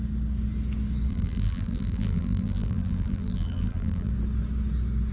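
Steady low outdoor rumble, with a bird's thin, high whistling calls over it several times, some held and some sliding downward.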